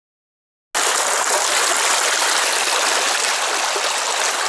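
Dead silence for about the first second, then a shallow rocky stream running steadily over stones, cutting in abruptly.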